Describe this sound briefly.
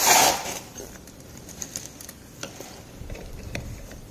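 Pliers clicking and scraping on a steel screw stuck through an ATV axle's castle nut in place of a cotter pin, as it is twisted and straightened to pull it out: faint scattered ticks.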